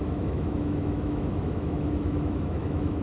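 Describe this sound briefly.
Steady low diesel engine rumble of ship machinery.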